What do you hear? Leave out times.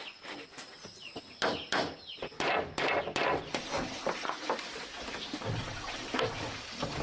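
Chickens clucking.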